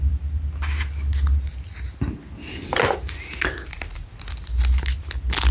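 Clear plastic packaging bag crinkling and rustling as it is handled, starting about half a second in, with a few sharper crackles.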